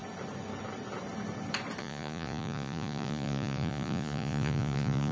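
HP LaserJet P1102 laser printer printing a page: a steady motor whir with a few sharp clicks as the sheet is fed through.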